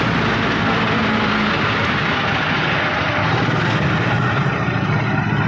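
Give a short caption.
Steady vehicle noise, an even mechanical hum and hiss with no clear rhythm.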